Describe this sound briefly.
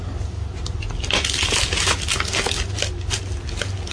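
Crinkling and crackling of a clear plastic packet of dried flowers being handled.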